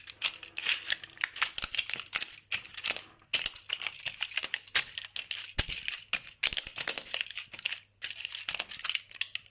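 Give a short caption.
Plastic scale model airplanes cracking and crunching under the jute sole of an espadrille wedge sandal: dense runs of sharp snaps and crackles in bursts, with short pauses between.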